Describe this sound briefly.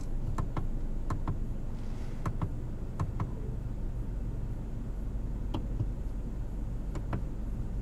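Steady low hum inside a BMW 318i's cabin, with scattered light clicks.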